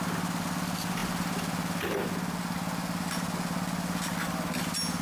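Small engine of a miniature railway locomotive idling steadily with a fast, even pulse, with one loud knock about two seconds in.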